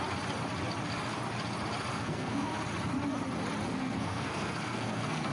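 Steady, loud fairground din from a running carnival ride: continuous machinery noise with a haze of background noise and no clear voices.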